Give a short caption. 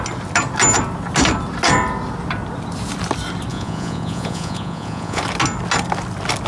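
Metal clinks and knocks as a Bilstein 6112 coilover is worked into place in a truck's front suspension.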